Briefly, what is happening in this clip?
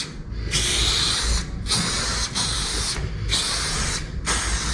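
Aerosol spray paint can hissing as paint is sprayed onto a wall.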